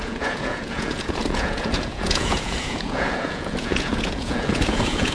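Mountain bike riding over a dirt singletrack: a steady rush of tyre and trail noise with many irregular knocks and rattles from the bike over bumps.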